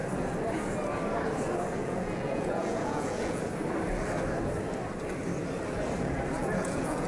waiting for the second act
theater in the city, between the first and second act of Hedda Gabler, Ibsen
MAR, Italia